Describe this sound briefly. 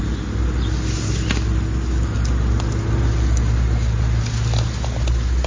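Steady low engine rumble.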